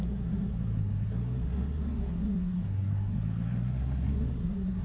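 Supercharged Chevrolet Chevette four-cylinder OHC engine pulling under throttle, heard from inside the cabin, its revs rising and falling twice. The blower is running with its bypass relief valve removed.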